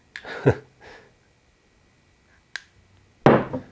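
Metal clinks and knocks of short copper tubes and a neodymium magnet ball being handled and set down on the workbench: a small click and dull knock early on, a sharp ping with a brief high ring near three seconds, and a louder knock with a short ring just before the end.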